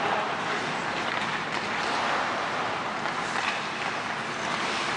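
Live ice hockey play: a steady scraping hiss of skate blades on the ice, with a few faint clacks of sticks and puck.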